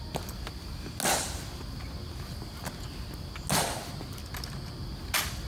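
Three sharp single clicks, a second or two apart, against quiet open-air background.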